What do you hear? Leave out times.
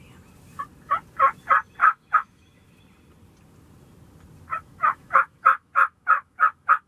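Turkey yelping.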